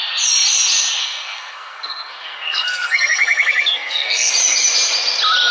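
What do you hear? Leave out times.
A chorus of small songbirds singing and chirping, several voices overlapping over a steady hiss, with quick trills of rapidly repeated notes late on.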